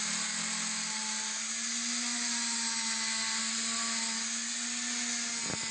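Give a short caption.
Angle grinder with a sanding pad running steadily against a wooden cleaver handle.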